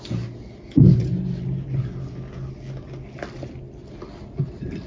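A single dull thump on the table about half a second in, followed by a low hum for about two seconds, over soft rustling of a paper napkin as hands are wiped and quiet chewing.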